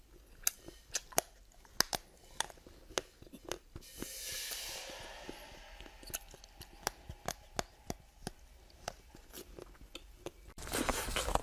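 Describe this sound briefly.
Close-up eating sounds: crunchy bites and chewing of hard, bolt-shaped treats, a steady run of sharp crunches.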